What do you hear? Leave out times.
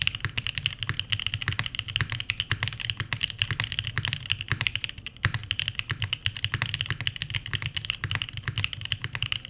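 Typing on a Geonworks Frog Mini 60% mechanical keyboard with Krytox-lubed WS Onion switches, an FR4 half plate and GMK keycaps: fast, continuous keystrokes.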